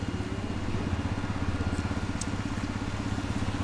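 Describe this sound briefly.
Boat engine running steadily with a fast pulsing beat, under a hiss of wind and water.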